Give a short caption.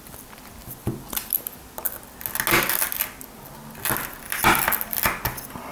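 Thick shattered iPhone 13 back glass being pried and scraped off the phone: irregular clicks, scrapes and glassy cracks, with about four louder snaps.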